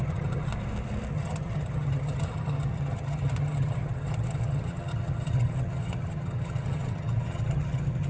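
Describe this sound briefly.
Steady low engine rumble.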